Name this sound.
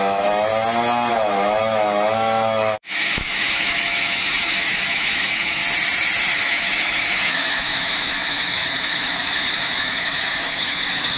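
sawmill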